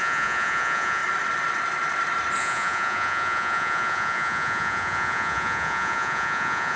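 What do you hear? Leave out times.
HO scale model train running on its track: a steady whine over a constant rattly hiss.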